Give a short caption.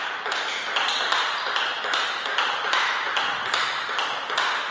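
Table tennis ball knocked back and forth, clicking off rubber-faced bats and bouncing on the table.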